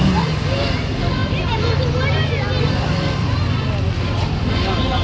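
Steady low engine rumble from a line of old military jeeps idling, with scattered voices of people talking nearby. A short sharp rising squeak sounds right at the start.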